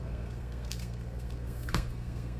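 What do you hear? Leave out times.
A steady low hum.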